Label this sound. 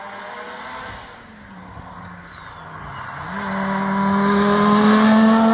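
rally car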